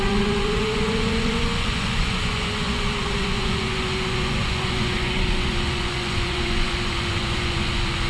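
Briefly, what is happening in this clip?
Sport motorcycle engine under way at highway speed with heavy wind rush.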